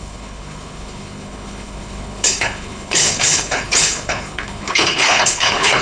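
Electric token block instrument in a signal box being worked as the token is put back: a dozen or so sharp metallic clacks and clunks in irregular groups, starting about two seconds in.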